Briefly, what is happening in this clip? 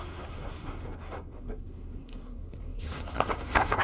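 Marker scratching on paper as circles on a printed sheet are colored in.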